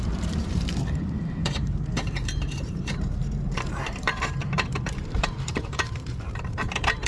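Stainless steel exhaust collector pipe clinking and tapping against metal parts of the motorcycle as it is manoeuvred into place: a run of light metallic clicks and knocks, more frequent from about halfway in, over a steady low hum.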